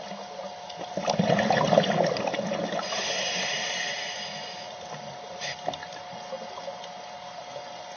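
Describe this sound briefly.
Scuba diver breathing through a regulator underwater.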